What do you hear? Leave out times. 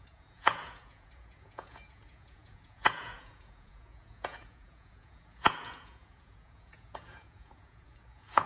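Large kitchen knife chopping carrot pieces on a wooden cutting board.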